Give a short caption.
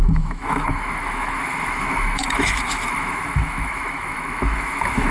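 Plastic hull of an Old Town Pack Angler canoe being dragged over grass and rough ground, heard through a camera mounted on its bow.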